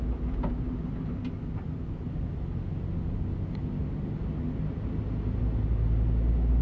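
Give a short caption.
Inside the cabin of a Honda Civic Type R EP3.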